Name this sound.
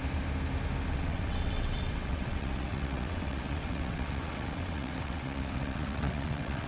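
excavator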